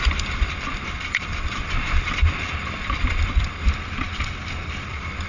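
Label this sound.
dirt bike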